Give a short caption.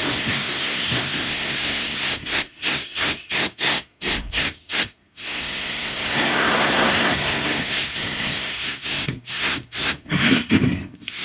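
Airbrush, a Harder & Steenbeck Infinity CR Plus with a 0.3 mm nozzle, hissing as it sprays dark shading ink.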